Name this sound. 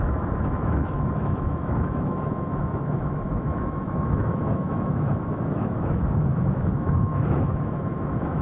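e-scooter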